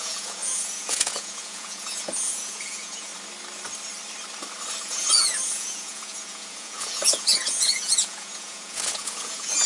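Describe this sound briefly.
Pencil scratching on paper in short hatching strokes, with scattered small taps and squeaks, over a low steady hum.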